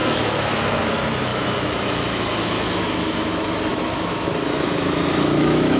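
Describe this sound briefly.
Zontes G155 motorcycle's single-cylinder engine under way, its note climbing in pitch in three surges of acceleration as the throttle opens, over a steady rush of wind and road noise.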